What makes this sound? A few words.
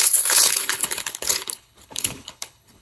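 card pack wrapper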